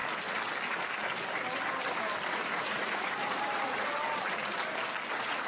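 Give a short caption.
Large audience in a cinema auditorium applauding steadily, a dense patter of many hands clapping.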